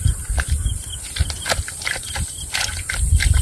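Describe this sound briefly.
Bare hands scooping and pressing wet mud in a dug hole.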